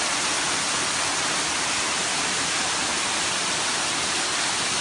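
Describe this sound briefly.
Small waterfalls splashing over rocks into a pool.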